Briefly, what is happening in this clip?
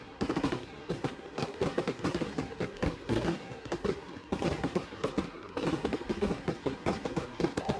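Fireworks display with aerial shells bursting in a dense, continuous barrage of rapid bangs and crackles.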